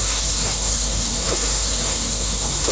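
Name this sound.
ticking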